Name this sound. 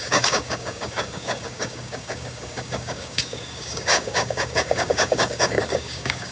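bee smoker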